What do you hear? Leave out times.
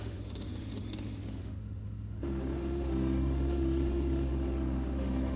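Vermeer mini skid steer engine running under load as the machine drives and works its hydraulic grapple.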